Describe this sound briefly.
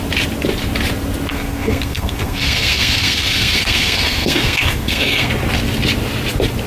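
Small puppies play-wrestling in a plush pet bed.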